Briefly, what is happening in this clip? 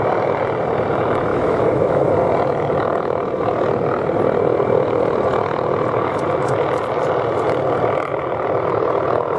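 McDonnell Douglas MD520N NOTAR helicopter flying while towing a pulling line.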